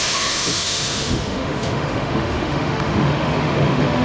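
Stockholm Metro C14 car's pneumatic system letting out a sharp hiss of compressed air for about two seconds while the train stands at a station, cutting off suddenly. A steady low hum from the train's equipment runs underneath.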